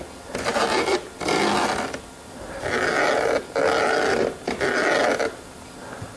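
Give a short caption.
Rollerball pen scraping along the edge of Märklin C-track and over an XPS polystyrene foam strip as the track outline is traced.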